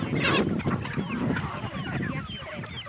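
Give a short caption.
A flock of domestic poultry calling, with many short calls overlapping continuously.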